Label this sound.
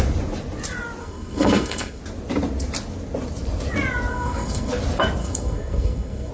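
cat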